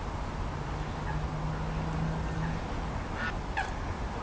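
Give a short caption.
Lakeside ambience with a steady low rumble and a few brief bird calls.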